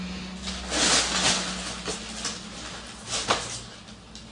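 Clothes being handled: fabric rustling as one garment is put down and the next picked up, with soft swishes about a second in and again briefly around three and a half seconds, over a faint steady hum.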